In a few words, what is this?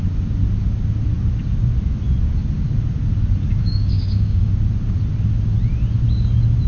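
outdoor ambience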